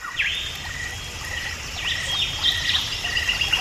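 Wild birds calling in woodland: several swooping whistled notes and, from about three seconds in, a fast pulsed trill, over a low background rumble.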